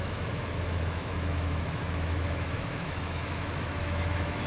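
Heavy diesel truck engines running steadily under load, a constant low drone, as a multi-axle trailer carrying a huge steel vessel is hauled across a railway crossing.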